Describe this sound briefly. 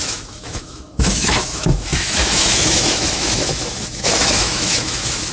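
A cardboard box being slit open and its taped flaps pulled apart, with short scrapes, clicks and a tearing burst.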